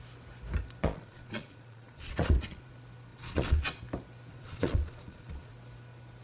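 Kitchen knife chopping a bundle of boiled komatsuna (Japanese mustard spinach) on a cutting board. About a dozen sharp knocks come at uneven intervals, some in quick pairs.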